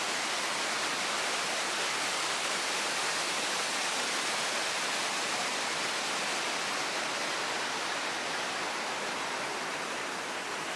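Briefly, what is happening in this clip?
Waterfall swollen with recent rain, a steady, dense rush of falling water.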